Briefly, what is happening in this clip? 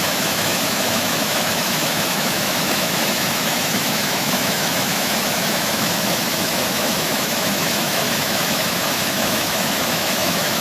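Small waterfall on a stream splashing onto rocks and a shallow pool: a steady, unbroken rush of falling water.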